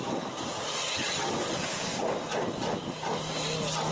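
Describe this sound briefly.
Steam tank locomotive, Southern Railway M7 No. 30053, hissing steam and chuffing in a run of sharp exhaust beats as it pulls its coaches away from the station.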